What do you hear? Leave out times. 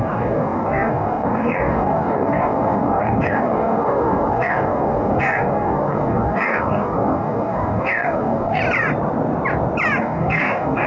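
Crow-family birds calling.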